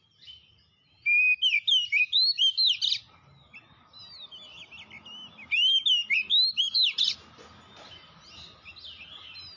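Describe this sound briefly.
Oriental magpie-robin (kacer) singing.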